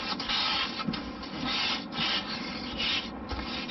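P400 emery paper rubbed by hand along the edge of a thin balsa elevator in short one-way strokes, about two a second, rounding the edge off.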